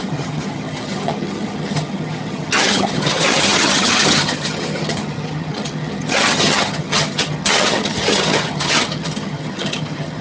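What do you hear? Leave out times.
Thin plastic shopping bag crinkling and rustling in irregular bursts as a kitten wriggles and plays inside it.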